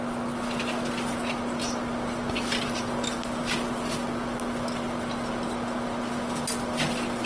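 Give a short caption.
Dry twig branches of a Christmas tree rustling and crackling as a cat clambers through them, with scattered sharp ticks and clicks at irregular intervals and a few short bouts of rustling.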